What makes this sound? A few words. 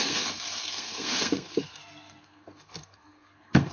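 plastic bag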